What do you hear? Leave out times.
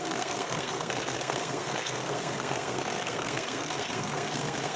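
Steady hubbub of a large outdoor crowd, many voices talking at once.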